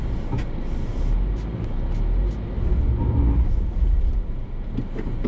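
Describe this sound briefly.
2022 Ford Bronco Sasquatch driving slowly over an off-road trail: a steady low engine and drivetrain rumble, with a few sharp knocks and clicks scattered through.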